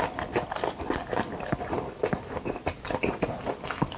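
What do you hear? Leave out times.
Close-miked crunching and chewing of a crispy fried chicken cutlet: dense, irregular crackling bites and chews, the thick fried breading breaking in the mouth.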